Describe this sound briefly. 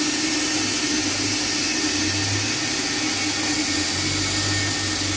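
Vacuum forming machine running.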